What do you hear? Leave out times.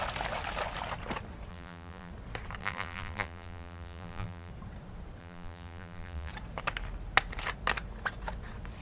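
Thin clear plastic bottle being handled, crinkling and clicking in several short bursts.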